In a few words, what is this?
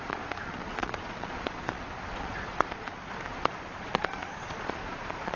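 crackling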